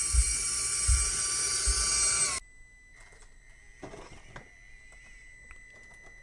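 Traxxas TRX-4M's PN Racing 63-turn high-speed 180 brushed motor and gearbox whining at speed, with a few low thumps. About two and a half seconds in it cuts to the truck crawling slowly over rocks: a faint steady whine with tires scraping and clicking on the rock.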